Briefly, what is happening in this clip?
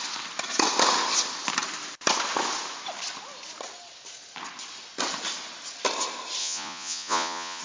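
Tennis balls struck by rackets and bouncing on an indoor hard court.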